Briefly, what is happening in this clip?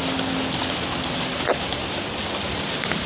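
Scattered light clicks and rustles of hands handling a freshly caught fish and fishing line.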